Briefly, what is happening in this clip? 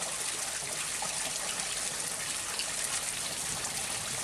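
Running water: a steady, even rush with no breaks or pauses.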